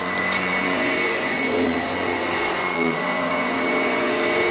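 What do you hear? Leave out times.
Sanitaire 886E commercial upright bag vacuum running on carpet: a steady motor whine.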